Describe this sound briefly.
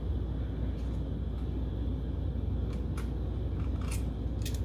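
Scattered small metallic clicks and ticks of a screwdriver and screws being worked out of a 720K floppy drive's metal housing, in irregular clusters with one sharper click late on, over a steady low hum.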